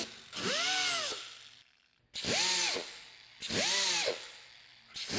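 Pneumatic right-angle die grinder spinning a 3-inch Scotch-Brite disc on steel tubing, triggered in short bursts. A longer run stops about half a second in, then come four quick blips, each a rising-then-falling whine over air hiss. Its head sounds a little dry, a sign the tool wants oiling.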